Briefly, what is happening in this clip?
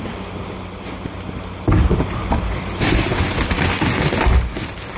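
Plastic packaging and a bubble-wrap box liner rustling and crinkling in bursts as items and gel ice packs are handled.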